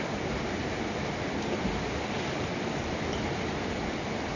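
Fast-flowing river water rushing steadily.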